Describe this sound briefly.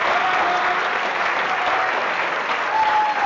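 Audience applauding, swelling in and tapering off, with a few short held notes over the clapping.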